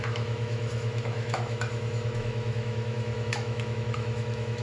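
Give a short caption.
Steady low electrical hum with a slight even pulsing, like a small motor running, with a few faint light clicks as clear plastic bird-cage cups are handled and wiped on the sink counter.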